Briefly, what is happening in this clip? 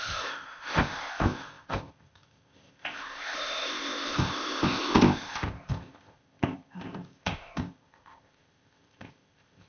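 Cordless drill running in several short bursts.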